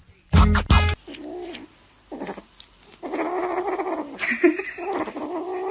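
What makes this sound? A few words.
cat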